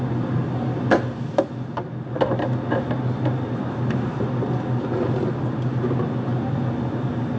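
A metal spoon knocking against plastic cups several times, sharp clicks between about a half and two and a half seconds in. A steady low hum of cafe equipment runs underneath.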